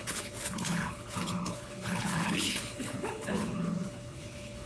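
Weimaraner puppies growling in play while tugging at a chew together: about four short, low growls, with small clicks of teeth and paws in between.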